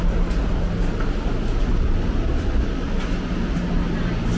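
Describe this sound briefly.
Cabin noise inside a moving Bombardier Flexity Outlook low-floor streetcar: a steady low rumble of wheels on rails under a constant hum.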